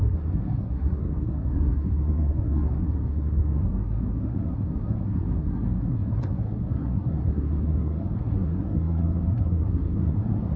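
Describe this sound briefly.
Steady low rumble of car traffic on a road.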